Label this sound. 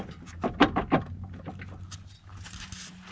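handling noise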